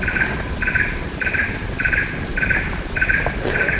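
Swamp animal calling in a steady rhythm: short buzzy pulses, a little under two a second, over a continuous high-pitched insect hum.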